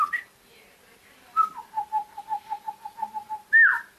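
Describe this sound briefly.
Pet budgerigar whistling: short clear notes and rising and falling glides.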